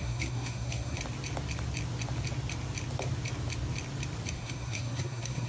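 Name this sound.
timepiece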